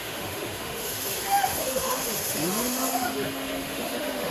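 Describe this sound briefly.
Heavy rain hissing steadily, with scattered voices of spectators in the stand.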